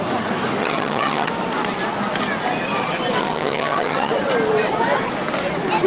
Rajpath, Rajpath Area, Central Secretariat, New Delhi, Delhi, India - 15 India Gate fields
Sunday walk at India Gate fields
2 March 2016, 15:11